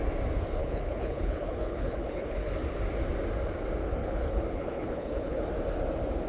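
Steady drone of airport apron noise around a parked airliner and its ground equipment. A faint high chirping, about four chirps a second, runs through the first part and fades out a little past halfway.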